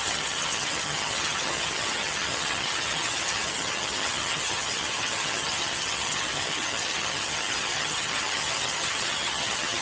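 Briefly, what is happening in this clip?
Steady rain falling: an even hiss with faint scattered drop ticks, holding at one level throughout.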